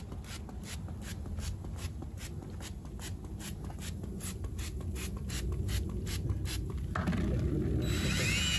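Hand trigger spray bottle pumped rapidly, about three short sprays a second, misting wheel cleaner onto a tyre. Near the end a sharp knock, then a DeWalt cordless drill starts, its motor whine rising and falling as the spinning brush attachment scrubs the tyre.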